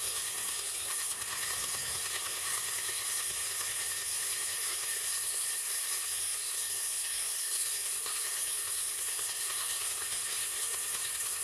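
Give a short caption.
Large vertical band sawmill running, its blade cutting through a log slab fed along the table by hand: a steady, unbroken high-pitched hiss and whine.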